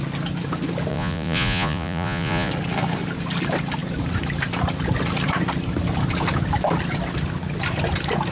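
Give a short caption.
Choppy water lapping and trickling against a floating fishing raft, over a faint steady low hum, with a few small scattered knocks.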